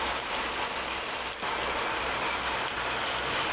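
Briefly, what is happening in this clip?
Belt-driven wood lathe running while a hand-held chisel cuts into a spinning wooden rolling-pin blank: a steady scraping cut over the machine's running noise, with a fast low pulsing underneath.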